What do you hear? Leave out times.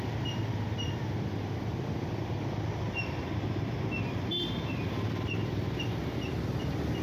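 Steady traffic noise from idling and creeping cars and motorcycles, with a low engine rumble underneath.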